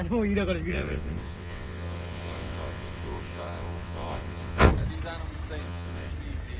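Steady low rumble of a car moving slowly, heard from inside the cabin, with one sharp knock about four and a half seconds in.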